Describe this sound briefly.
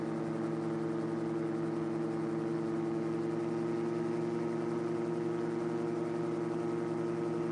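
RAF 2000 gyroplane's engine and pusher propeller running steadily in level cruise, heard from on board. A constant, unchanging engine note with no change in power.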